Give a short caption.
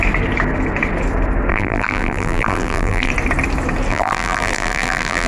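Whole spices sizzling in hot oil in a kadai, with a few sharp pops through the steady frying sound.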